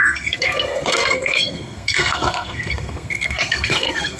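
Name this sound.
bird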